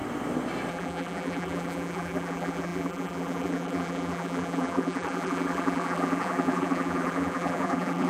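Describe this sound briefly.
Small passenger ferry's engine running steadily while under way, its note shifting a few times, with wind noise on the microphone.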